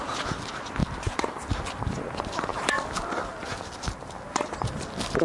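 Tennis rally on an outdoor hard court: sharp pops of racket strikes and ball bounces at irregular intervals, with running footsteps and short squeaks of tennis shoes on the court.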